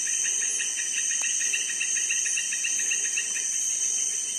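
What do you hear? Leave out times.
Night insect chorus: a steady high-pitched trill.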